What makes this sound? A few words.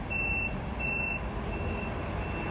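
reversing alarm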